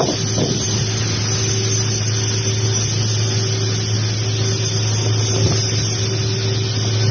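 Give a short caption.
TIG welding arc on duplex stainless steel pipe: a steady hiss over a constant low hum.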